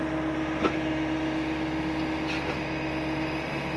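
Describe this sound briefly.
SDLG mini excavator's diesel engine running steadily while it digs, its note changing a few times, with a few short knocks along the way.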